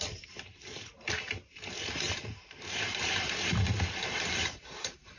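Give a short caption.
A vintage Hoover canister vacuum's cord rewind reeling in its power cord.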